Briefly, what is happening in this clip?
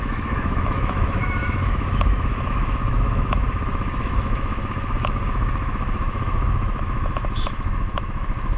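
Motorcycle engine running steadily while riding, under heavy wind rumble on the microphone.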